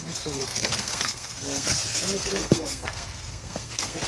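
Men's voices talking quietly in the background, in short broken phrases, with a single sharp click about two-thirds of the way in.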